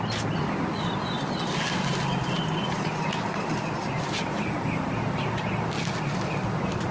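Outdoor ambience with small birds chirping in short, repeated calls over a faint steady hum, with a few light clicks.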